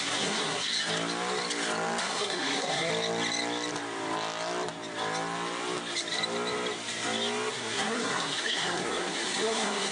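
2011 Ford Mustang 5.0's V8 revving up and down again and again while its rear tyres spin and squeal through smoky donuts.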